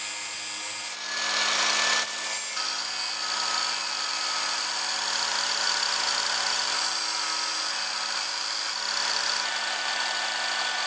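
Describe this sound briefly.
Electric disc grinder running steadily while a steel knife blade is ground against its abrasive disc: a motor hum under a gritty grinding rasp.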